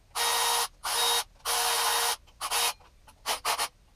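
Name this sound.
ratchet wrench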